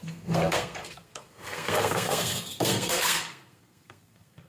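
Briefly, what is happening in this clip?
Clatter of things being handled on a workbench.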